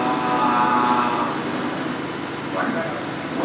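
A patient's voice played from a recorded clip over the room's speakers: one vowel held steady for about a second and a half, then shorter vocal sounds near the end. It is a voice sample from a patient with unilateral vocal cord palsy, played to judge the result of arytenoid rotation surgery.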